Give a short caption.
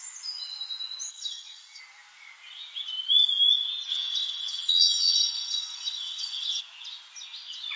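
Outdoor birdsong: high chirps and fast rattling trills arriving in clusters that come and go, with quieter gaps between them.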